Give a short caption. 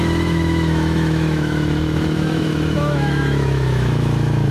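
A 110cc quad's small single-cylinder engine running under way, its pitch rising and falling with the throttle.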